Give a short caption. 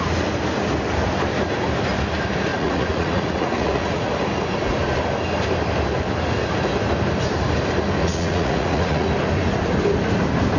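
Freight train of tank cars and boxcars rolling steadily past close by: continuous noise of steel wheels on rail with clickety-clack over the joints.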